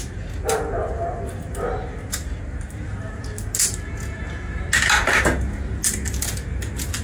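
Thin plastic protective sheet crinkling and rustling as it is pulled off a flat-screen TV panel, in scattered sharp crackles with a louder burst of rustling about four and a half seconds in.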